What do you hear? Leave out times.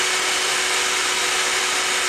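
Vacuum cleaner running steadily, its hose nozzle drawn over a cockatoo's feathers: a loud, even rushing hiss with a steady hum under it.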